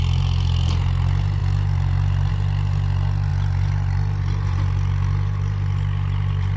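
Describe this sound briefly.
Kubota tractor's diesel engine running steadily, pulling a rotary tiller, with a constant low hum.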